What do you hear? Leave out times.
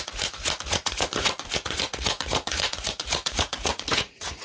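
A tarot deck being shuffled by hand.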